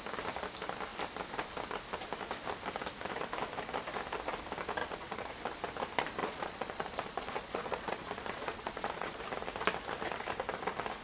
富陽自然生態公園, Da'an District, 台北市 - Cicadas cry and rain
Thunder, in the park, Rainy Day
Zoom H2N MS+XY